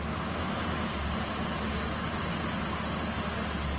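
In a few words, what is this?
excavator engine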